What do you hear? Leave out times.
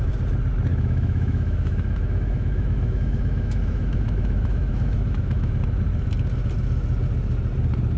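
Honda Africa Twin Adventure Sports' parallel-twin engine running on the move, heard from the rider's seat.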